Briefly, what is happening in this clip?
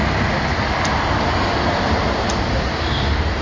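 Steady road traffic noise, a low rumble, with a garbage truck driving along the road.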